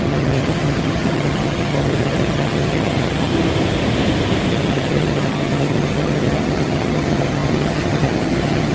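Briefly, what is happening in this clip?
Mountain stream rushing over boulders in white-water rapids: a steady, loud rush of water.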